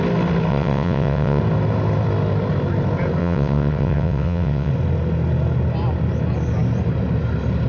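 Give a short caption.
The Boeing B-29 Superfortress's four Wright R-3350 radial piston engines running on the ground with propellers turning: a loud, steady, many-toned drone.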